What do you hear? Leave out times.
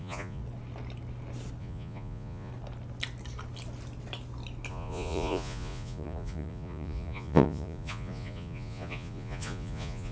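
A person chewing a soft, sticky rice cake with sweet red bean filling, close to the microphone: quiet wet mouth sounds with small clicks throughout.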